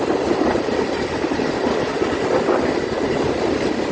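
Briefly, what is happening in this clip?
Riding a motorbike at a steady speed: a continuous rush of wind over the microphone, mixed with the engine's drone and tyre noise.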